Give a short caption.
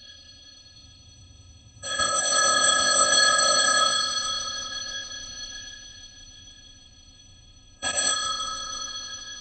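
Telephone bell ringing.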